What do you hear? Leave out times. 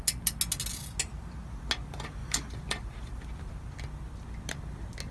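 Light, scattered clicks and taps of a small precision screwdriver working the tiny back screws of a Garmin vívofit jr 2 watch.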